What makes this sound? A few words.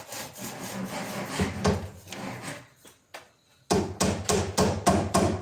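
handsaw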